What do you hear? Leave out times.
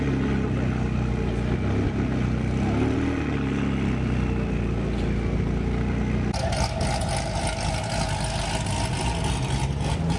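A McLaren 675LT's twin-turbo V8 idling steadily.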